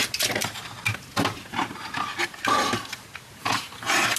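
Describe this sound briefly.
Irregular clicks, taps and plastic clatter as a Commodore 64's plastic case is handled and opened, its top shell lifted off the base.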